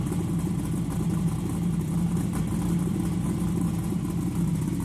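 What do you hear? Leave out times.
1970 Chevrolet Nova's engine idling steadily through a 3-inch exhaust, a low, even exhaust note with no revving.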